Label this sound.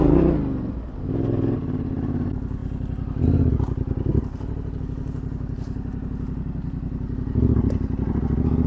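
motorcycle engine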